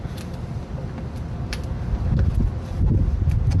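A small cardboard box being handled and opened by hand: a few faint clicks and scrapes, with two dull low bumps a little past halfway and about three-quarters through.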